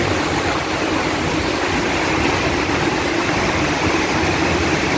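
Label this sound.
rain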